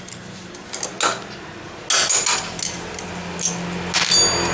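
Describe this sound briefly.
Metal hand tools and scooter engine parts clinking and knocking at irregular intervals as the engine cover is unbolted and taken apart.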